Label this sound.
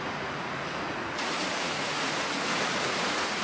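water splashing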